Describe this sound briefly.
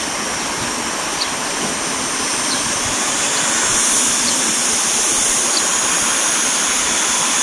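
Cicadas singing: a steady, high-pitched buzzing chorus that swells and eases in slow waves.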